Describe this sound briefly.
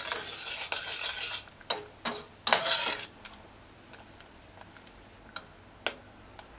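Metal spoon stirring a coconut-milk stew in a stainless steel saucepan, scraping and clinking against the pan in irregular strokes.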